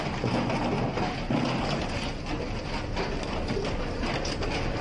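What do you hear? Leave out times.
Frozen tuna clattering and knocking as they slide down a metal chute onto a running conveyor belt, a continuous rattle of hard fish on metal over the steady rumble of deck machinery.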